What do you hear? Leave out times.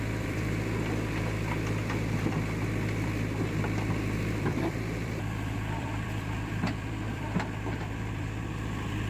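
Diesel engine of a JCB 3DX backhoe loader running steadily while it digs and loads.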